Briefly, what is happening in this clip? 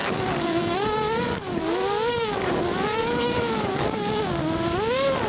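ImmersionRC Vortex FPV racing quadcopter's motors and propellers whining, heard from the onboard camera, the pitch constantly rising and falling as the throttle is worked through turns and climbs.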